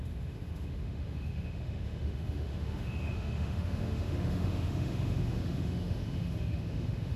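Steady low outdoor rumble, swelling a little midway, with faint short high chirps about once a second.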